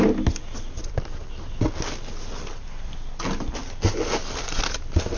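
Tissue paper rustling and a cardboard shoe box being handled, with a few soft knocks and scuffs spread through.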